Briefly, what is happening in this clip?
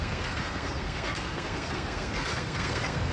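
Freight train tank cars rolling past at speed: a steady rolling rumble with wheels clacking over the rails.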